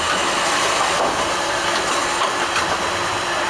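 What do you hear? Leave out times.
Automatic bag-filling packaging machine for pet food running.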